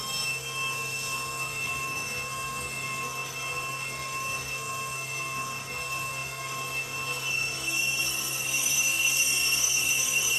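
Heller CP8000 machining centre milling a racing wheel's hub counterbores with a 12 mm carbide cutter spinning at about 8,000 rpm: a steady high-pitched machining whine over a low hum. It grows louder and brighter over the last few seconds.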